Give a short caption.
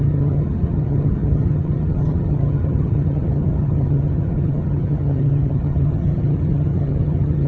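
Jet airliner's engines and rushing air heard from inside the cabin during takeoff and climb: a loud, steady roar.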